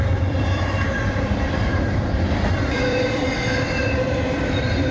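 Double-stack intermodal train's well cars rolling past close by: a loud, steady rumble of steel wheels on rail. Several high, thin squealing tones come and go over it.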